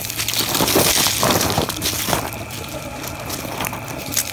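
Footsteps crunching on a dry dirt trail, a dense crackle of steps and scuffs that is loudest about half a second in.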